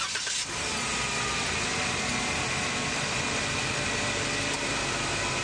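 A motor vehicle's engine running steadily, with a low rumble under a dense hiss.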